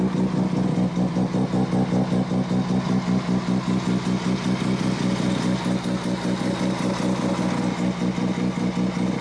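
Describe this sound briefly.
Fuel-injected Mazda 13B peripheral-port rotary race engine idling with a rapid, choppy pulse.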